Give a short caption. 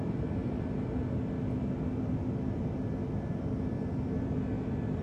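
Airbus A330 cabin noise during the climb after takeoff: the steady loud rush of its turbofan engines and airflow, heard from a window seat over the wing.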